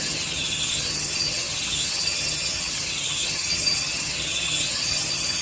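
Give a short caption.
Small electric motors and twin coaxial rotors of a toy RC helicopter whirring in flight.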